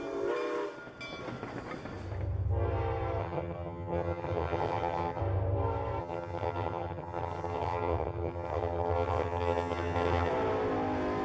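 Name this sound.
train horn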